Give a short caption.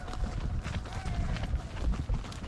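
Hoofbeats of a ridden horse heard from the saddle, a run of irregular low thumps.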